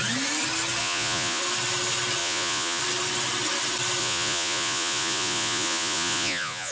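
DeWalt DWS779 sliding compound miter saw's motor switched on, winding up to full speed within about a second and then running steadily with the blade spinning free. Near the end it starts to wind down with a falling whine, and the sound cuts off abruptly.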